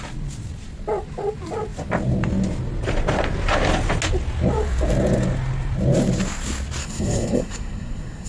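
Cats calling while mating: three short calls about a second in, then a longer run of low, throaty yowls and growls that fades out about a second before the end.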